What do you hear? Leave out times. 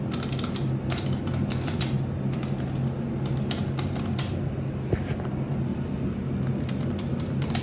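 Dover hydraulic elevator car in motion with a steady low hum, with scattered light clicks and rattles over it.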